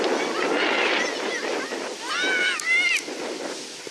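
Children's voices shouting across a football field: a loud jumble of voices about a second in, then a few high, drawn-out calls near three seconds.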